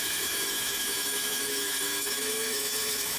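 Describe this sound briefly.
Benchtop CNC mini-mill cutting aluminum with a small end mill: the spindle gives a steady whine, while a lower tone wanders up and down in pitch as the cut moves along.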